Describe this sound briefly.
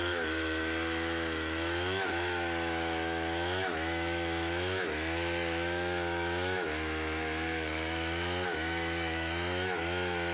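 Stihl MS070 two-stroke chainsaw ripping lengthwise along a coconut trunk, running hard in the cut.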